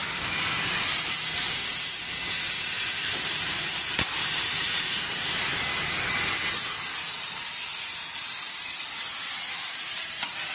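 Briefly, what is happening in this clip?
Stick-welding arc crackling and hissing steadily as teeth are welded onto a loader bucket.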